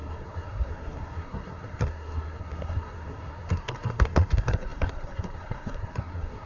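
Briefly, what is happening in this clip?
Typing on a computer keyboard.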